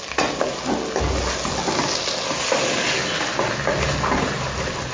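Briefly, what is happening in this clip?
Wooden spatula stirring and scraping a mutton fry in a steel pressure-cooker pan, with the masala sizzling as it fries nearly dry.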